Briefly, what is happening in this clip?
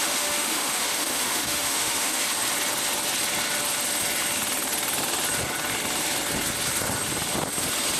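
Eurocopter EC120 Colibri helicopter running on the ground with its rotor turning: a loud, steady mix of Arrius turboshaft whine, rotor whirr and Fenestron tail fan, with a steady high-pitched whistle over it.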